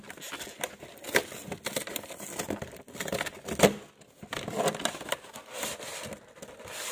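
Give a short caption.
Cardboard-and-plastic packaging of a Pokémon card collection box being handled and pried open.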